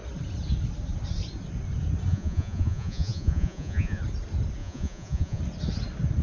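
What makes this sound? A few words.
bird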